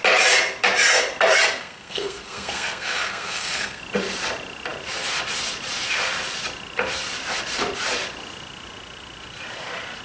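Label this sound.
hand scraper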